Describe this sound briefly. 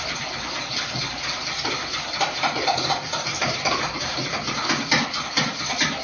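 Eggs being beaten by hand in a glass bowl: a utensil clicking rapidly and continuously against the glass through the wet egg mixture.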